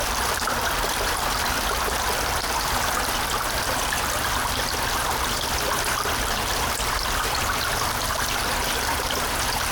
a brook on one side, a woodpecker on the other. some forest ambience.